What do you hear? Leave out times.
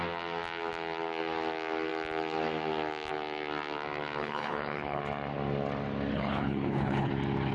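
Radial engine and propeller of an aerobatic biplane droning overhead, its pitch sliding down and back up as the plane manoeuvres and changes power and distance.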